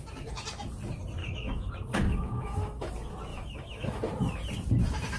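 Baby chicks peeping in quick, continuous chirps, with a sharp knock about two seconds in and a dull thump near the end.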